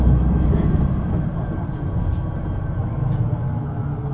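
The DAF engine and Voith gearbox of a Solaris Urbino 18 III articulated bus running while under way, heard on board as a steady low rumble. The level eases a little about a second in.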